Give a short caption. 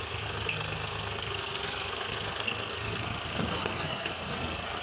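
Mahindra Yuvo 575 DI tractor's diesel engine running steadily under load as it pulls a fully loaded soil trolley slowly over rough dirt.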